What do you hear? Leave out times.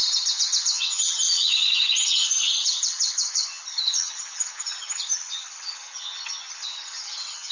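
Several small songbirds singing high, fast trills and chirps in overlapping bouts.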